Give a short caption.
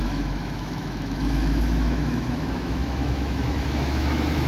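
MAN TGS 26.320 garbage compactor truck's inline-six diesel engine running as the truck drives past.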